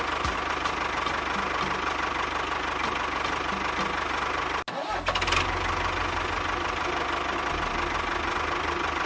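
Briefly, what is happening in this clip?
A tractor engine running steadily.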